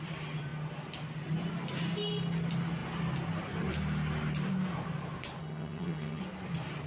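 Grooming scissors snipping hair on a dog's face: a dozen or so sharp snips, about two or three a second, starting a little over half a second in. A low steady hum runs underneath.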